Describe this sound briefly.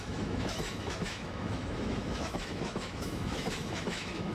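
Loaded open box wagons of a freight train rolling past, their wheels clattering over the rail joints in a steady clickety-clack.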